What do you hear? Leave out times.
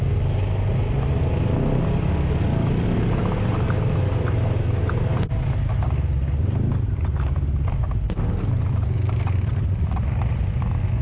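Side-by-side UTV engine running under way through snow, its pitch rising and falling as the throttle opens and eases off.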